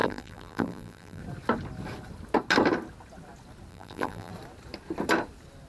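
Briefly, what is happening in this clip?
A landed fish flapping in a landing net on wooden boardwalk planks, with the net's frame knocking the boards.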